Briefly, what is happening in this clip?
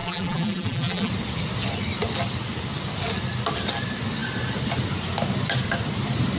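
Outdoor ambience of a steady, high-pitched insect drone over a low rumble, with a few faint clicks and chirps scattered through.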